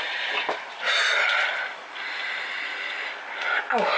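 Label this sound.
breathing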